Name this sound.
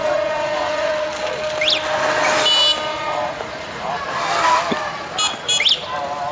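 train horn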